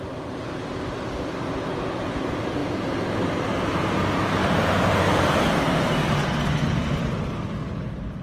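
Mitsubishi Pajero Sport SUV driving past on a dirt track, its engine and tyres on the loose ground growing louder as it approaches. It is loudest about five seconds in, then fades as it moves away, and the sound cuts off sharply near the end.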